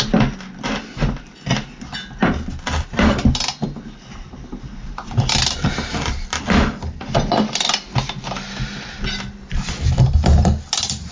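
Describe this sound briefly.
Irregular metal clicks and knocks of a wrench working on the flywheel nut of a Poulan 3400 chainsaw.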